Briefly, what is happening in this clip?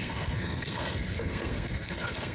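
Bacon and eggs sizzling in a frying pan.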